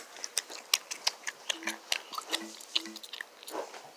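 Bubble gum being chewed close to the microphone: a run of quick, irregular wet clicks and smacks, a few each second.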